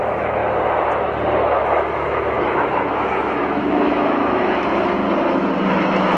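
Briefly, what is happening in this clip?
Formation flypast of a Lockheed Super Constellation, with its four Wright R-3350 radial piston engines, and six Northrop F-5E Tiger II jets: a steady drone of mixed propeller-engine and jet noise.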